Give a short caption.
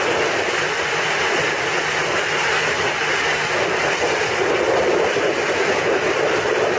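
Steady drone of a light aircraft's engine in flight, mixed with heavy wind rush on the microphone.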